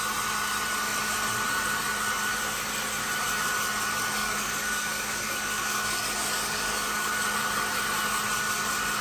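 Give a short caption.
Electric hair dryer running steadily, its motor whine holding one pitch over the rush of air.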